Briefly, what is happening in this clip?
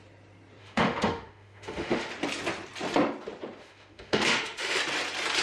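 Rummaging through a low kitchen cupboard: kitchen things knocking and clattering as they are moved about.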